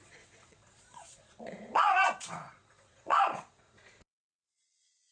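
Pomeranian barking at people on the television: two loud barks about a second and a half apart, a softer one just before the first.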